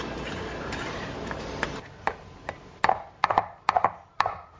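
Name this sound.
measuring cup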